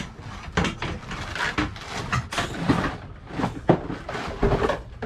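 Hollow plastic toys knocking and clattering as they are picked up and shifted by hand, with a plastic tarp rustling between irregular knocks.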